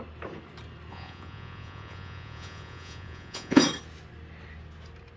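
Light metallic clinks of hand tools and parts being handled, with one loud, sharp clank a little under four seconds in, over a steady low hum.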